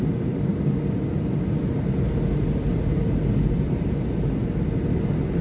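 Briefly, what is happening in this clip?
Car wash air dryer blowers running: a loud, steady rush of air heard from inside the car's cabin, with a faint steady hum, as the car goes through the drying stage.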